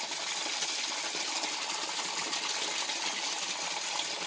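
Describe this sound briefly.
A steady jet of clean water from a pump-fed hose splashing down into a tank of standing water, refilling a fish tank after a water change.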